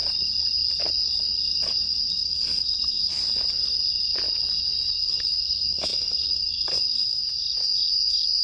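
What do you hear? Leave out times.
Night-time chorus of crickets singing: a steady, high-pitched trilling that never stops. Under it, footsteps tread along a path at an even walking pace for most of the time.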